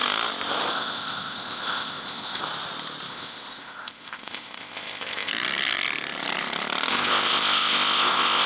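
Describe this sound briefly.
A Yamaha motocross bike's engine revving hard and easing off again and again as it is raced round a dirt track, heard from a helmet-mounted camera.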